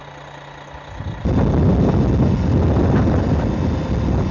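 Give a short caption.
Heavy truck engine idling.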